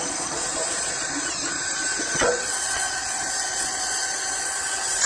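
Cordless drill running steadily, driving a drill-powered log turner on a sawmill bed. Its pitch drops slightly about one and a half seconds in, and two sharp clicks come about halfway through and near the end.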